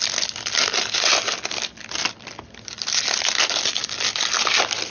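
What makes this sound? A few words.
card pack wrapper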